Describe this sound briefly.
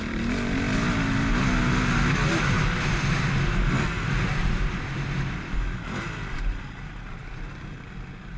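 Dirt bike engine riding a rough trail, rising in pitch as the throttle opens early on.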